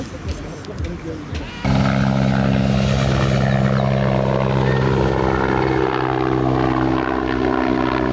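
Helicopter flying overhead: a steady engine drone with a fast beat of rotor blades, cutting in suddenly about one and a half seconds in. Before it, faint voices.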